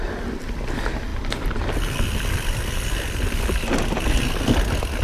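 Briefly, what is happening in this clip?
Mountain bike riding down a dirt forest trail: tyres rolling over dirt with wind on the microphone, and scattered rattles and knocks from the bike over bumps.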